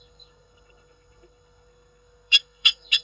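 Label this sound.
lapwing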